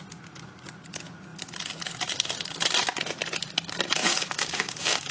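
A trading-card pack wrapper being torn open and crinkled by hand. The crinkling starts about one and a half seconds in, a dense run of small crackles and rips.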